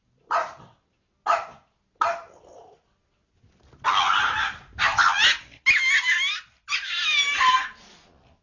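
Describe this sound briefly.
Dogs barking and yelping.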